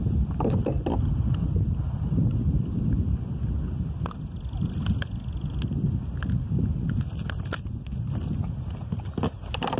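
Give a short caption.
Wind buffeting the microphone in a steady low rumble.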